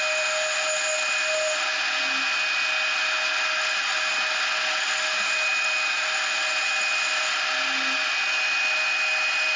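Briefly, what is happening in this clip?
CNC router's 0.75 kW spindle running at a steady high whine while a 2 mm end mill cuts aluminium angle in shallow passes, with a lower cutting tone that comes and goes as the tool moves through the metal.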